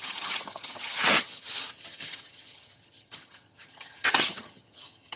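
Packaging crinkling and rustling in several short bursts as a torn plastic mailer with a bubble-wrapped item and a cardboard box are handled and pulled open.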